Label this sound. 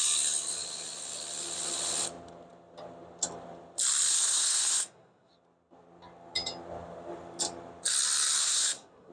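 electric ratchet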